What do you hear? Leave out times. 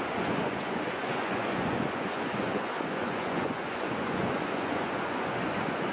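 Steady rush of water, an even noise with small surges and no separate events.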